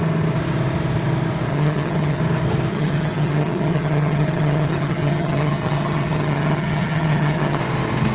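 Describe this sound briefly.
Yanmar B22 mini excavator's diesel engine running steadily while the hydraulic control levers are worked, its note swelling slightly now and then.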